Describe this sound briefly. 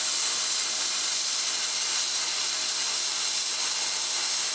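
Plasma cutter's arc and air jet hissing steadily while it cuts through 12 mm steel plate, with a steady hum from the machine's built-in air compressor underneath. The hiss jumps abruptly in level a few times along the way.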